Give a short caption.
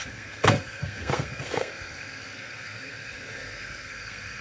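A few soft knocks and taps as a puffed flatbread is flipped by hand on a hot stovetop bread pan.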